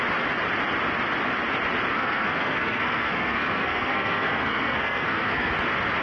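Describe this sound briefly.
A steady, even hiss.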